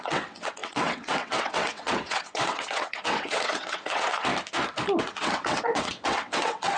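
Crinkling plastic snack package with the dry ramen-style noodles crackling inside as it is handled and crushed: a dense, irregular run of crackles.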